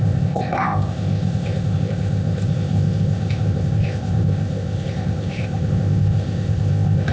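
Cubed potatoes sizzling in spiced masala that has released its oil in a kadai, stirred and scraped with a wooden spatula, with a sharp knock about half a second in. A steady low hum runs underneath.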